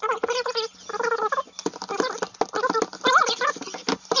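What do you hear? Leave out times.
Wooden handled rolling pin rolling out noodle dough on a floured countertop, with frequent sharp clicks and knocks from the pin and its handles.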